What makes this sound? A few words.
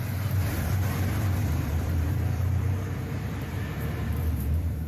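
rumble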